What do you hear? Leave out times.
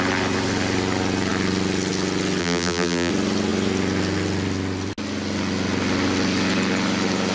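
Brantly B-2B light helicopter in a slow, low hover taxi, its four-cylinder Lycoming piston engine and rotor running steadily.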